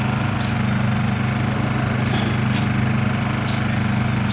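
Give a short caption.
An engine running steadily at idle: a low, even hum that does not change, with faint scattered ticks over it.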